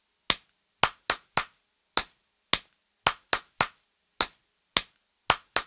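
Recorded hand claps played back in a loop: about fifteen sharp single claps in an uneven, repeating rhythm, with silence between them.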